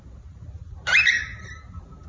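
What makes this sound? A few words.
parrot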